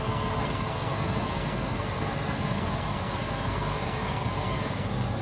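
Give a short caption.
Heavy machinery engines running steadily, heard from inside an excavator's cab while a dump truck tips its bed to unload mud.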